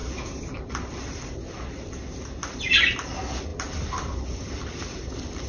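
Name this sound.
parrot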